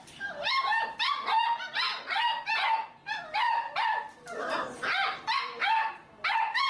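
Beagle puppy barking over and over in high-pitched yelping barks, about two a second.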